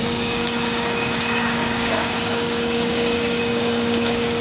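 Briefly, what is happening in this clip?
A small fishing boat's engine running with a steady hum, with a few knocks.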